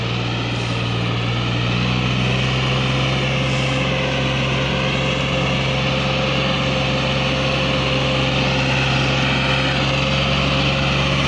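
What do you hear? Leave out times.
Massey Ferguson 260 tractor's diesel engine pulling a heavily loaded sugarcane trolley.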